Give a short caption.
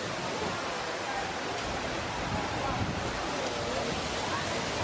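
Artificial waterfall pouring down rockwork: a steady, even rush of falling water, with faint voices of people talking behind it.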